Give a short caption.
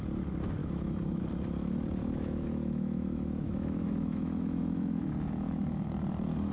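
Dirt bike engine running under way, heard on board the bike, its pitch rising and falling with the throttle, with the odd knock from the rough track.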